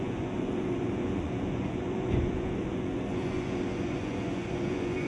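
Steady machine hum of surgical equipment and room ventilation, with a short low thump nearly two and a half seconds in.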